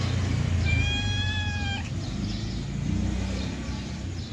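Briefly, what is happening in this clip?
Steady low traffic rumble.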